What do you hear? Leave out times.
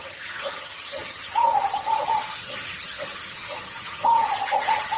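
A baby long-tailed macaque crying.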